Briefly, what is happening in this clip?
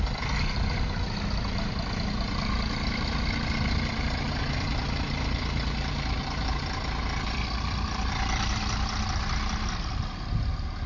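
Diesel bus engines running. A touring coach pulls away and drives off, its engine note shifting.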